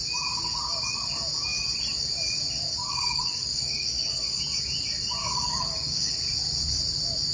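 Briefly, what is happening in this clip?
Steady insect chorus of crickets or cicadas, a high buzzing held at several pitches.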